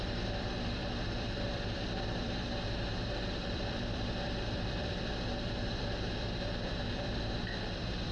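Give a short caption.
RF-31 mill/drill running steadily, its motor and spindle giving a constant hum with a whine.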